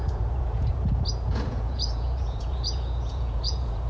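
A small bird repeating a short high chirp about once a second, over a steady low outdoor rumble, with soft rustling about a second in.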